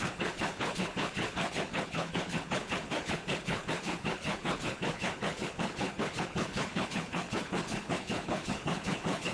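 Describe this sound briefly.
GWR 4200 Class 2-8-0 tank engine No. 4247, a two-cylinder steam locomotive, working hard on a climb, its exhaust beats coming in a fast, even rhythm, with the rumble and clatter of the train's wheels on the rails. Heard from a carriage window close behind the engine.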